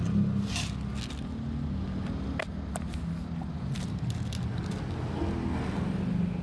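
A motor vehicle engine running steadily close by, a low even hum, with a few light clicks over it.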